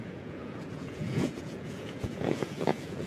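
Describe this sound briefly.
Nylon stuff sack of a sleeping bag being handled.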